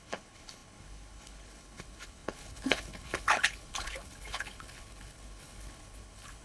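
Short, irregular splashes and drips of water as live fish are handled at the water's edge, bunched together and loudest about two and a half to three and a half seconds in, over a faint low rumble.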